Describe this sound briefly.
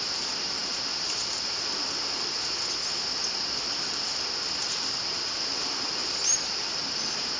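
Steady high-pitched insect drone.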